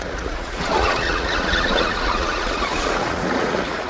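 Wind buffeting the microphone over small waves washing onto a sandy river shore.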